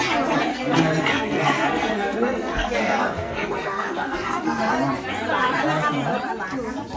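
Several people talking at once: overlapping conversational chatter, with no single voice standing out.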